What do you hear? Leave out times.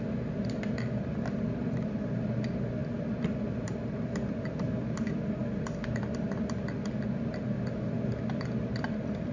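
A metal spoon stirring liquid in a drinking glass, clinking against the glass again and again, over a steady low hum.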